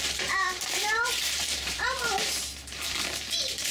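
Young children's voices: a few short high-pitched calls or exclamations, with scattered clicks and rustling between them.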